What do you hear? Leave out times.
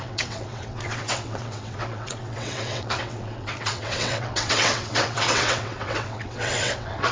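A metal fork clicking and scraping against a glass food container as noodles are forked up, with chewing picked up close by a clip-on microphone, over a steady low hum.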